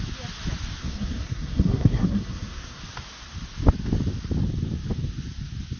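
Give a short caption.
A hand tool hacking and scraping at fibrous palm-tree root stumps in sandy soil.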